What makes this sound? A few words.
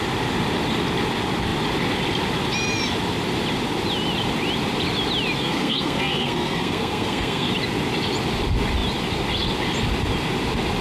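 birds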